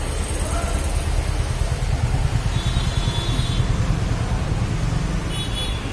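A steady low background rumble, with a few faint high tones about two and a half seconds in and again near the end.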